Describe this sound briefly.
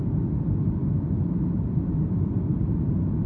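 Steady cabin noise inside a Boeing 737-900 in flight: a loud, even low rush of airflow and its CFM56 turbofan engines, with a faint steady whine above it.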